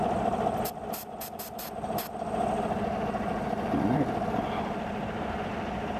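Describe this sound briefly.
R134a refrigerant hissing steadily out of the loosened charging-hose fitting on an AC manifold gauge set as air is purged from the line.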